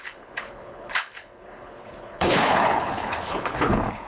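A single revolver gunshot goes off suddenly a little past halfway, loud and dying away over about a second and a half, after a short click about a second in.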